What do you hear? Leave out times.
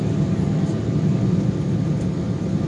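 Steady cabin noise of an Embraer E-175 jet climbing after take-off: a deep rumble of its GE CF34 turbofans and rushing air, with a couple of steady engine tones running through it.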